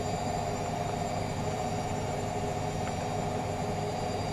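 Steady machine hum of a household appliance running, an even noise with several fixed tones that neither rise nor fall.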